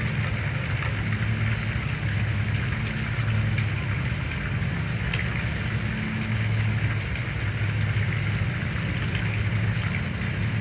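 Steady background hiss with a low hum underneath and a few faint ticks.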